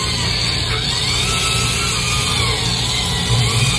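Small electric facial cleansing brush running, its motor giving a steady hum with a faint pitch that drifts up and down.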